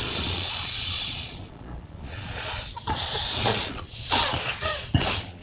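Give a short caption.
Soft breathing close to the microphone.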